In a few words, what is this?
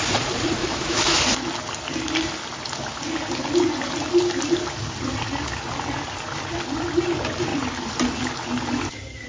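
frying oil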